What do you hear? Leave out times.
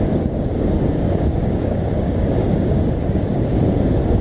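Wind rushing over the microphone of a camera mounted outside a car at track speed: a loud, steady, low roar, with the car's engine note faint beneath it.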